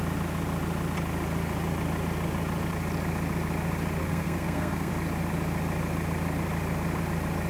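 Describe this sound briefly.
An engine running steadily with a low, even hum.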